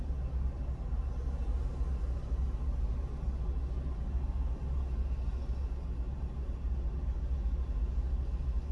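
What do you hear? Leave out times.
Steady low rumble heard from inside a stopped car's cabin as a long Union Pacific freight train of covered hopper cars rolls past, mixed with the car's own idle.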